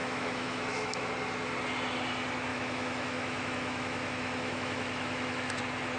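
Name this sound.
gas burner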